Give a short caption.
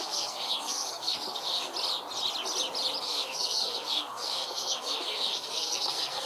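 A flock of small songbirds chattering without pause, a dense mass of rapid, high chirps overlapping one another.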